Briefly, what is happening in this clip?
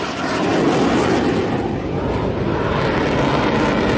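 Eurofighter Typhoon fighter jet flying past, the roar of its twin EJ200 turbofan engines.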